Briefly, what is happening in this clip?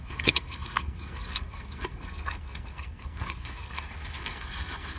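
A person chewing and eating close to the microphone, with scattered small clicks and scrapes as the food is handled, over a low steady hum.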